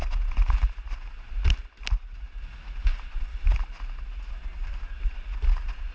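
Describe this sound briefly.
Parkour run heard through a head-mounted GoPro: irregular thuds and slaps of feet landing and hands striking the obstacles, several of them sharp and loud, over a constant low rumble of the camera's movement.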